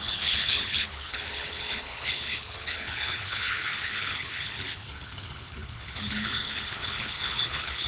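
Electric angle grinder with an abrasive disc grinding rusty truck chassis steel: a harsh scraping hiss over the motor's whine. It eases off a few times, and drops away for about a second around five seconds in before biting again.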